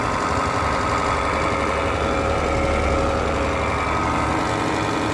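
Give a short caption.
Heat pump outdoor unit running: the compressor and condenser fan make a steady machine hum with several held tones, a noise the title puts down to the compressor.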